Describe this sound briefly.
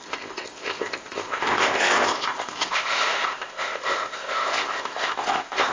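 A person chewing and biting into a McDonald's burger close to the microphone, a steady run of small clicks and crunches.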